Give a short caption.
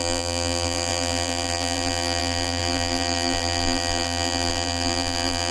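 Fuel-injector test bench running a set of Mitsubishi Starion fuel injectors at a stepped-up setting, spraying into graduated cylinders with a steady electric buzz.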